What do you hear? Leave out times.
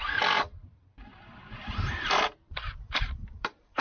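Fence-building work with hand tools and timber: a string of short sharp knocks.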